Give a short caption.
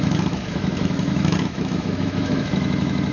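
A 1957 Harley-Davidson Panhead V-twin idling through a vintage muffler with a low, thick exhaust note.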